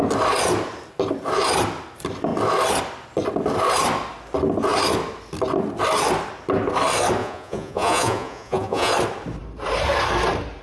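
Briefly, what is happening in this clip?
Hand plane shaving the wooden outer stem of a small boat hull in repeated short rasping strokes, carving the stem down to match the keel's profile.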